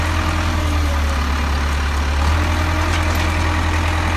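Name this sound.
engine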